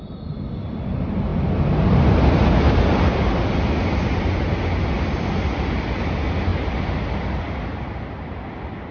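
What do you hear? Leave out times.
Hokuriku Shinkansen Kagayaki express passing through the station at speed without stopping.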